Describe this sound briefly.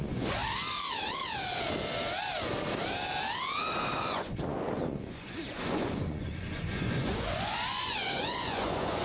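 Schubkraft 2206 brushless motors spinning DAL 5040 propellers on an FPV racing quadcopter, heard from its onboard camera: a high whine whose pitch rises and falls constantly with the throttle.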